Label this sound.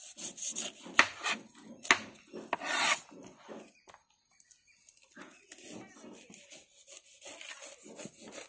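scraping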